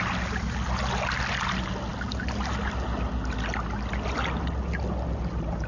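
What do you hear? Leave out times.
Small sea waves washing up on a sandy shore over a steady low rumble.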